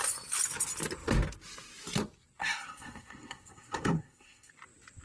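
Jingling, rattling handling noise like keys, then sharp knocks about one and a half seconds in, at just over two seconds and at about four seconds, as someone climbs out of a truck cab.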